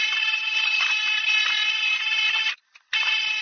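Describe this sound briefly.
Drill press boring into a wooden block: a dense, noisy grinding whir.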